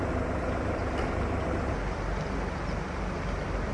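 A steady low engine rumble, like a motor idling, with a faint hiss of outdoor noise over it.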